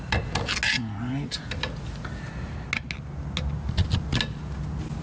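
Sharp metallic clicks and clinks, several of them spread across the few seconds, as a screwdriver and the steel brake-pad retaining pin and tension clip knock against a disc brake caliper during fitting. A steady low hum runs underneath.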